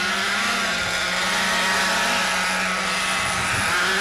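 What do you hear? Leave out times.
Two Smartech nitro RC buggies' small glow-fuel engines running at the same time, each revving up and down on its own as the buggies are driven.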